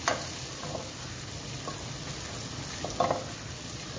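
Chopped onions, tomatoes and green chillies sizzling in hot oil in a metal pot while a spatula stirs them, with a steady hiss. The spatula knocks against the pot a little after the start and again a few times near three seconds in.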